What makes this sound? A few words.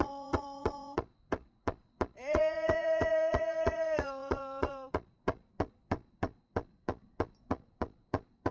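singing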